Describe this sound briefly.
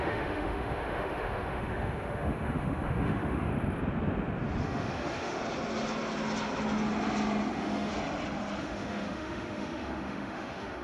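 Boeing 747-400F freighter landing and passing close by.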